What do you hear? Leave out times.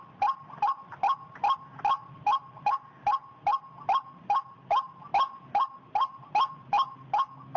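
White-breasted waterhen calling.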